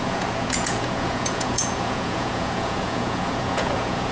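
A few light metallic clicks from a ratcheting wrench being worked on a fastener on a Keihin CVK motorcycle carburetor: a pair of clicks about a second in and a small cluster near two seconds. Underneath runs a steady low hum.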